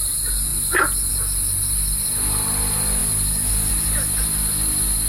Xiaopingding, Tamsui Dist., New Taipei City - Frog and Birds
Next to the pool, Frog calls, Insect sounds, Birds singing, Binaural recordings, Sony PCM D50 + Soundman OKM II